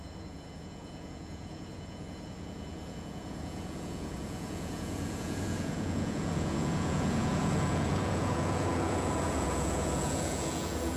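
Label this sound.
freight train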